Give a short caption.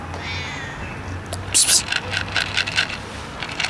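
Fluffy long-haired tabby cat meowing again and again in short, varied calls, some falling in pitch. A few brief loud rustles stand out among the calls.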